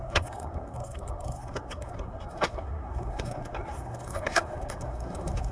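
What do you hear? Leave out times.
Hobby-knife blade scraping blistered paint from the back of a glass amplifier front panel: faint, irregular ticks and short scratches of metal on glass, with denser runs of scraping now and then.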